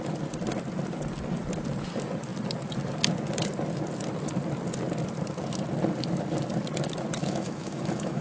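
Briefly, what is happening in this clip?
Wood fire burning in a fireplace, crackling steadily with many sharp pops scattered throughout.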